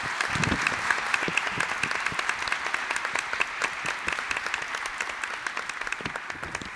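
Congregation applauding, many hands clapping at once, dying away near the end.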